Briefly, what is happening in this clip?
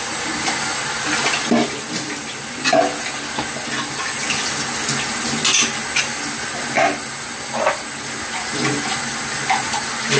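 Thick tomato and cashew sauce simmering in a roasting pan.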